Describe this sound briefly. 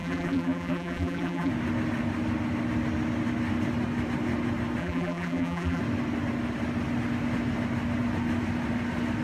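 Electric air movers set to speed 3 running steadily as they blow air into an inflatable paint booth. The booth is being inflated.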